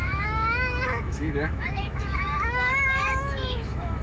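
A high-pitched voice singing in long, drawn-out gliding notes over the steady low rumble of road noise inside a moving car.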